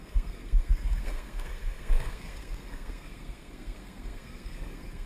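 Wind and river water rumbling against an action camera held just above the surface of a wading river, with two dull thumps about a half and two seconds in.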